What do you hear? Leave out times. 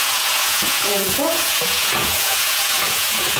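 Chopped tomatoes sizzling in hot oil in a pan while a wooden spoon stirs them, with about a dozen knocks and scrapes of the spoon against the pan. The sizzle slowly fades.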